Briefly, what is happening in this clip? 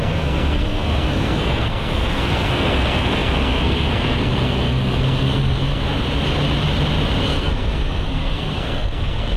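Loud, steady city street noise: a rumble of passing traffic mixed with wind buffeting the microphone.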